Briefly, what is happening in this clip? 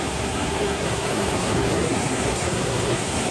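Ocean surf breaking and washing onto a sandy beach.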